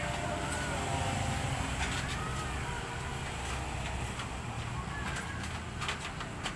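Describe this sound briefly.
Steady low workshop background hum with faint, brief chirp-like tones early on, and a few light clicks and taps as the aluminium door frame is handled.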